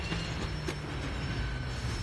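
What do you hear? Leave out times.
Freight train of tank cars and covered hoppers rolling past: a steady rumble of steel wheels on rail, with high-pitched wheel squeal that comes and goes.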